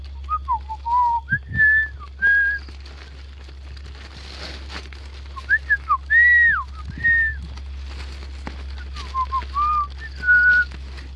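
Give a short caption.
A person whistling in phrases of short, gliding, arching notes, with pauses between the phrases.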